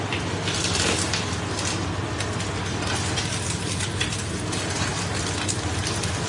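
Bánh xèo batter sizzling and crackling in a small hot pan on a gas burner, with a steady low hum underneath.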